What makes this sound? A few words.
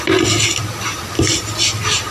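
stone placement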